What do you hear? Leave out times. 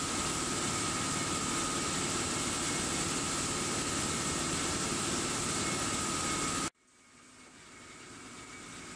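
Plasser & Theurer PLM 07-275 switch tamping machine running close by, a steady mechanical drone from its engine and drive.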